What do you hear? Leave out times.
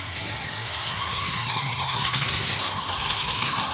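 Small electric motor and plastic gears of a battery-powered toy Thomas train whirring as it runs along plastic roller-coaster track, its whine rising and falling in pitch as the load changes.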